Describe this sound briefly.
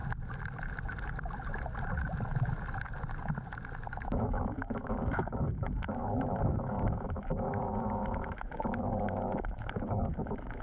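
Muffled underwater sound picked up by an action camera in its waterproof housing: a heavy rumble and gurgling of water with a steady drone underneath.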